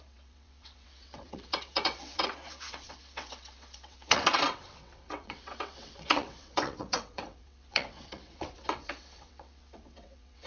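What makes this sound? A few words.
rod cutter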